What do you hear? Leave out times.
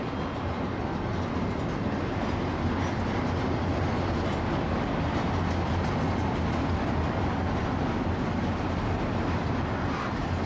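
CSX double-stack container train rolling past at about 30 mph: a steady rumble and rattle of the cars on the rails.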